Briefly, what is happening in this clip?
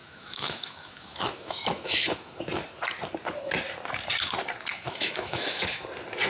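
Close-miked eating by hand.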